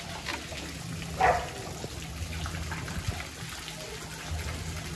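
Steady trickling, running water, with one short sharp sound about one and a half seconds in.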